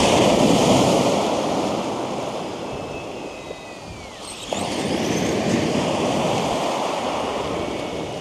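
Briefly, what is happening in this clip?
Sea waves breaking and washing over a shingle beach.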